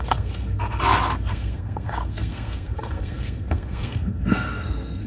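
Soft scratching strokes and light ticks of a paintbrush working on small plastic model parts, one longer stroke about half a second in, over a steady low hum.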